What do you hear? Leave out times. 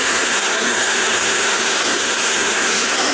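Subaru WRX STI on a Dynojet chassis dyno winding down after a pull: a steady rushing noise from the rollers and the big cooling fan, with a high whine slowly falling in pitch.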